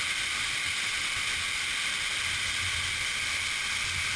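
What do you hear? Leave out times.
Steady rush of a waterfall: an even, unbroken hiss of falling water.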